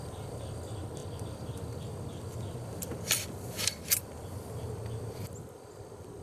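Steel ramrod clinking against the barrel of an M1842 rifle musket while it is loaded: three sharp metallic clinks in quick succession about three seconds in, over a steady low background rumble.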